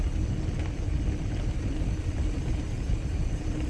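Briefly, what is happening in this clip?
Cross-country mountain bike ridden fast down a rough forest trail: continuous rattling and rumbling of the bike and tyres over roots and rocks, with a steady low hum underneath.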